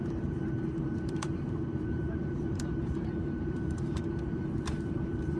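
Steady low drone of an airliner's cabin, heard from inside, with a constant hum and a few short, sharp clicks.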